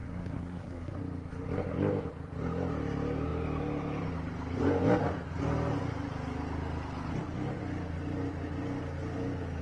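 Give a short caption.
Yamaha Tracer 900 GT's three-cylinder engine idling steadily as the bike rolls slowly up to a fuel pump.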